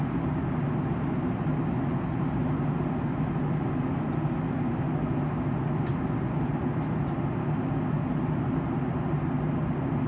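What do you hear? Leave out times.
Steady jet airliner cabin noise in flight: a constant engine drone and rushing airflow, with a low hum underneath, heard from a window seat.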